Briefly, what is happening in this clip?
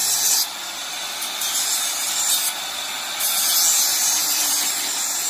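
A small handheld angle grinder abrading a metal pipe, a harsh hiss that swells and eases in stretches as the disc is pressed on and lifted.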